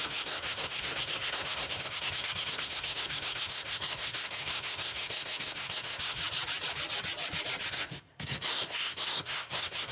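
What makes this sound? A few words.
sanding block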